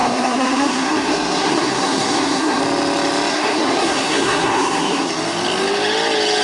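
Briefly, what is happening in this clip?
Two Ford Mustangs racing from a standing start: the engines rev at the line.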